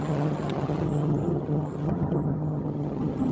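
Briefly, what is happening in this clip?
Thunder from a severe thunderstorm.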